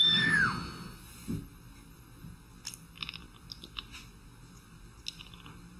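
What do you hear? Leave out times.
Very young kitten mewing.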